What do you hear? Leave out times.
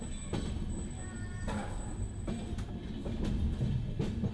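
Express passenger train coach running into a station, heard from its open doorway: a steady rumble of wheels on track with sharp knocks over rail joints and points.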